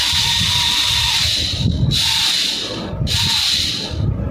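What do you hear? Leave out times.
Small coreless motors of a toy mini quadcopter running.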